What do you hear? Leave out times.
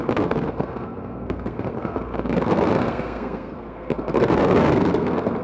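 Aerial fireworks display: a dense, continuous barrage of cracks and bangs from many shells bursting at once.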